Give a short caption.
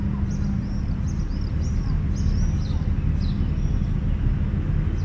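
Small birds chirping rapidly and repeatedly, in short high arched notes, over a low steady city rumble.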